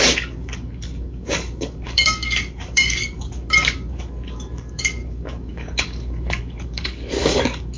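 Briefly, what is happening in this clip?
Close-up chewing of spicy mixed noodles with sea snails and shiitake mushrooms: wet mouth smacks and crunches, with a few louder slurps of noodles. Metal chopsticks click against the ceramic bowl.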